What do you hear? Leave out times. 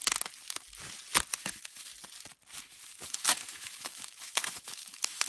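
Plastic bubble wrap crinkling and rustling as it is handled and pulled open to unwrap a toy, with several louder sharp crackles along the way.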